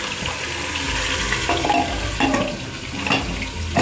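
Carrots sizzling in ghee in an aluminium pressure cooker, a steady hiss, with several sharp metal clinks in the second half.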